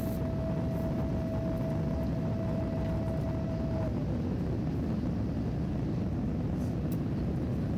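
Loud, steady jet engine and airflow noise of an Airbus A350-900 with Rolls-Royce Trent XWB engines, heard inside the cabin. A steady hum rides on it until about halfway through, then drops slightly in pitch and fades out.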